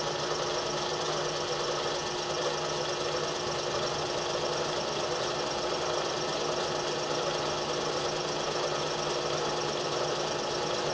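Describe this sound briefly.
Milling machine running with a 3/16-inch end mill plunging into a sheet-steel drawer to cut through a spot weld.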